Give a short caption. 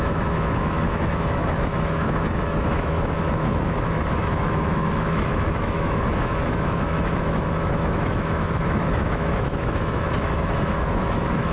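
Boat engine running steadily under way, a constant hum with water rushing and splashing along the hull in choppy sea.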